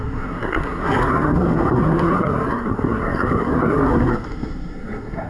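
Wind buffeting the microphone: a gust swells about a second in and dies down after about four and a half seconds.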